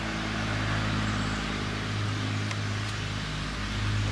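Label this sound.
engine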